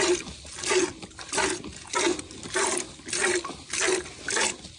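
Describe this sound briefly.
Hand-milking a Jersey cow.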